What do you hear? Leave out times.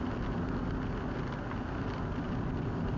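Steady road noise heard from inside a moving car: engine and tyres running on a wet road surface.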